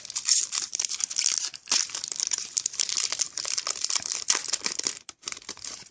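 Foil trading-card pack wrapper being torn open and crinkled by hand as the cards are pulled out, a dense run of crackles that cuts off suddenly near the end.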